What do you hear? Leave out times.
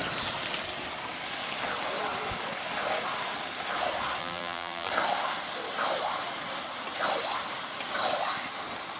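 Turtle meat frying in hot oil and masala in an aluminium karahi, a steady sizzle.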